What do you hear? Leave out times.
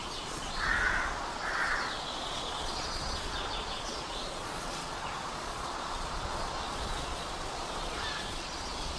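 Outdoor ambience: a steady hiss with birds calling again and again.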